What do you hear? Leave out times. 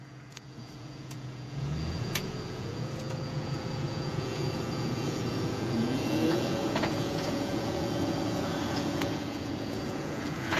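John Deere 1550 WTS combine harvester running, heard from inside its cab.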